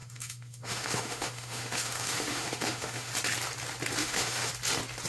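Soft rustling and crinkling of packaging as a parcel is opened by hand, with a few light clicks and knocks scattered through.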